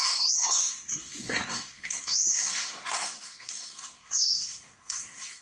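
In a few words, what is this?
animal calls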